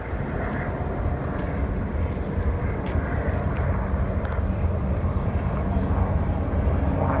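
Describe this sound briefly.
An airplane flying over.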